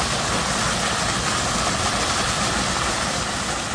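Small artificial waterfall pouring off a rock grotto into a shallow pool: a steady rush of falling water.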